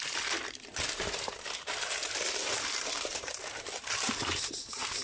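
Plastic packaging film crinkling and rustling as a rolled diamond painting canvas and its bags are handled and unrolled, with a brief lull about half a second in.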